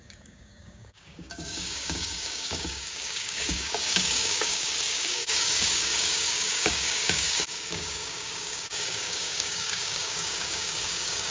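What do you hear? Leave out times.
Sliced onions sizzling in hot desi ghee in a stainless steel pot, with a spatula scraping and clicking against the pot as they are stirred.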